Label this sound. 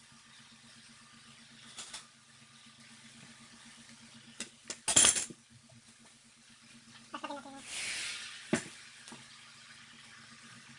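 wok stirring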